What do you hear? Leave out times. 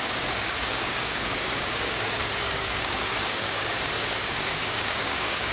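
Shallow creek water running over rocks: a steady, even rushing hiss.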